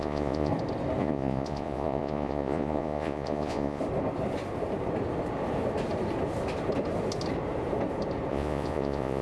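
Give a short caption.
Seibu Railway electric commuter train running along the line: steady rumble of wheels on rail with scattered clicks over the track.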